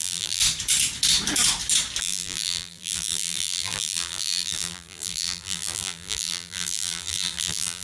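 A ratchet tie-down strap being cranked tight: a long run of quick mechanical ratchet clicks, a few a second, broken by brief pauses about two and a half and four and a half seconds in.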